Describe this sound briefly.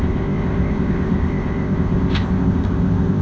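Heavy diesel engine running steadily with a constant low hum.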